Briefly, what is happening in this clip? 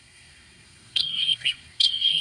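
Caged red-headed prenjak (a tailorbird) calling loudly and insistently.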